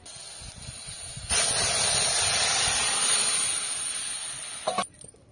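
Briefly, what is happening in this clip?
Shallots and green chillies frying in hot oil in a kadai with a quiet sizzle.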